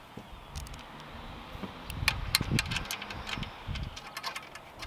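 Light metal clicks and clinks with a few dull knocks, clustered between about two and five seconds in, as a steel guide plate is slid into and fitted to the sheet-metal base of a bench blade grinder.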